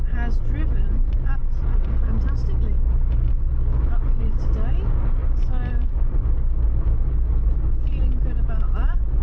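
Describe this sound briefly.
Inside the cabin of an Austin Allegro 1500 Estate on the move: a steady low engine and road rumble.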